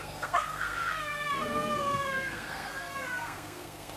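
A high-pitched, drawn-out vocal cry in two long notes, each falling slightly in pitch, after a couple of short clicks.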